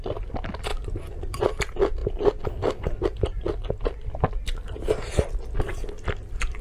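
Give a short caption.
Close-miked eating of spicy instant noodles: wet chewing and noodle slurping.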